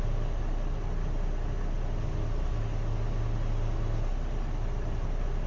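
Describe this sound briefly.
Heavy Mercedes-Benz Actros SLT truck's diesel engine running steadily and deep while stationary, heard from inside the cab, with its hydraulic pump switched on to lift the trailer.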